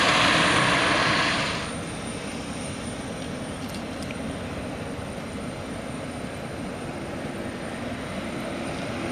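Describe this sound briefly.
Turboprop engines of an Airbus A400M running steadily, a loud propeller drone with several held tones.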